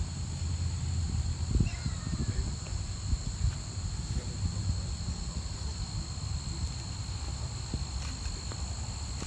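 Outdoor field ambience: a steady high-pitched insect chorus over a continuous low rumble, with a few faint chirps about one and a half seconds in.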